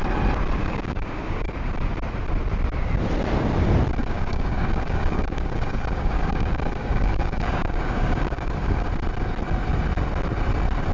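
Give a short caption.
Heavy wind rumble on the microphone of an e-bike at speed, with a steady high whine from its stock Tuttio hub motor, driven by a Far Driver controller at about double its rated continuous power.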